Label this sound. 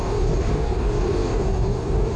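wind noise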